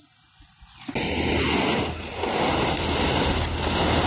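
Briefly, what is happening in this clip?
Outdoor country ambience.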